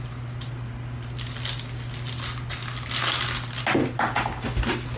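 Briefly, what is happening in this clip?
Packing material crinkling and rustling as a small part is unwrapped by hand, with scattered handling clicks.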